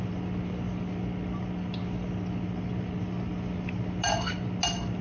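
Metal spoon clinking against a small cup of pudding as it is dipped back in: three sharp clinks with a brief ring, about half a second apart, near the end. Beneath them runs a steady low hum.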